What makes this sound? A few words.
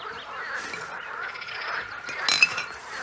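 plastic bag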